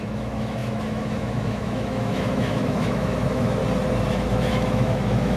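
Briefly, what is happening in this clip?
Heavy diesel machinery running in three cut-together stretches: a quieter, muffled stretch with a few knocks.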